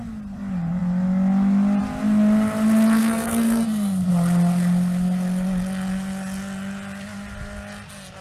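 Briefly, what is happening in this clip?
Historic rally car's engine driven hard, revs rising and falling.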